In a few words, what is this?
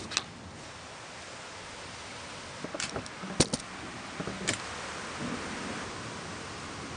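thunderstorm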